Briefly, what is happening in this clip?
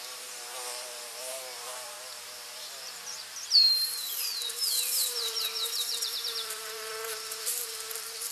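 Honeybees buzzing close by, the hum wavering in pitch and swelling as bees pass.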